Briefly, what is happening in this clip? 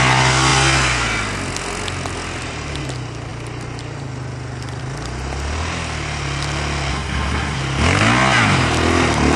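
Yamaha Raptor sport ATV's single-cylinder engine revving up and down as it is ridden through snow, with repeated surges of acceleration.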